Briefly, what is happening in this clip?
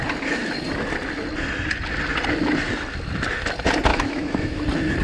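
Mountain bike being ridden on a dirt trail: a steady rumble and rattle of the bike over rough ground, with many sharp knocks from bumps.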